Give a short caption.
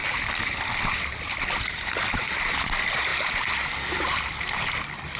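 Muddy water splashing and sloshing around a chest-mounted camera as its wearer moves through a water-filled obstacle pit.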